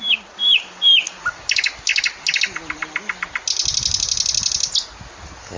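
Wild birds calling: three short, sharp whistled notes in quick succession, then fast rattling trills that run on for a few seconds.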